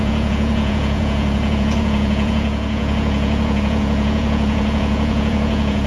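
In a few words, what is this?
tractor engine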